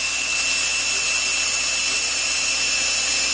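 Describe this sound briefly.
Cordless drill running steadily at speed while drilling into a small rod, with a steady high whine.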